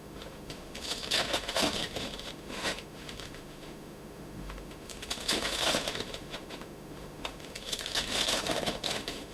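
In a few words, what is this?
foil wrapper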